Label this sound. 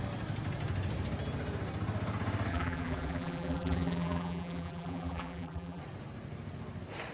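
car engine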